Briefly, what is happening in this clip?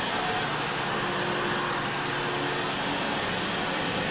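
Vintage Hoover Caddy upright vacuum cleaner running steadily as it is pushed over carpet: an even rush of air with a faint motor whine.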